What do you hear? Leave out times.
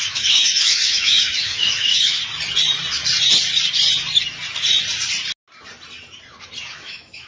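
A flock of budgerigars chattering, chirping and squawking in a rapid, continuous warble.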